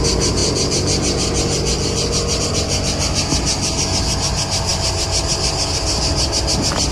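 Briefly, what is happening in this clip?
Continuous high, rapidly pulsing chirring of insects, with a steady low hum underneath.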